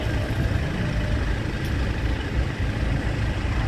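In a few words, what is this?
rumble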